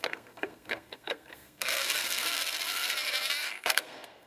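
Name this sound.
impact driver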